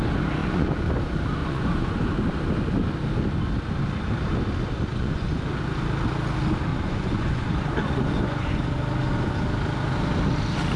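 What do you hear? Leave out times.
Steady engine running and road noise from a motor vehicle on the move.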